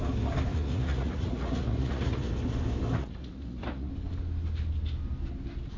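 Home laundry machine running with a steady low rumble and scattered knocks, cut off abruptly about three seconds in. After that comes quieter room sound with a low hum and a few soft knocks.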